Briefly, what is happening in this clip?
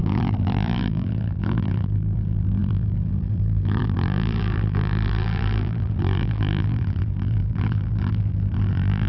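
ATV engine running and revving as the quad rides through mud.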